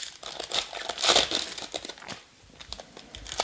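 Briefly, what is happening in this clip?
Foil trading-card packs being torn open and crinkled.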